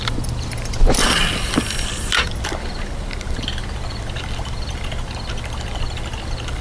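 Spinning reel cranked to retrieve a buzzbait across the water's surface. A brief watery splash comes about a second in, and a sharp click about a second later.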